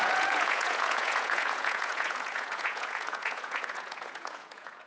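Studio audience applauding, the clapping dying away over the last couple of seconds.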